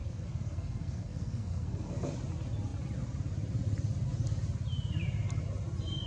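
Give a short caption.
Steady low rumble of motor traffic running throughout.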